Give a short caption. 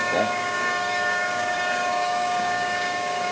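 Mattison surface grinder running, its motors giving a steady whine of several tones.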